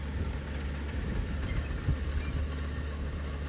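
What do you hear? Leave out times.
Diesel dump truck engine running with a steady low hum as the truck tips its load of dirt.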